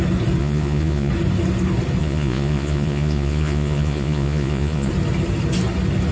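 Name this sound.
mechanical hum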